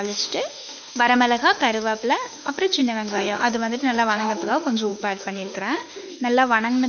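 Shallots and curry leaves sizzling in hot oil in an aluminium kadai, stirred with a steel spoon. A pitched, voice-like sound runs over the frying.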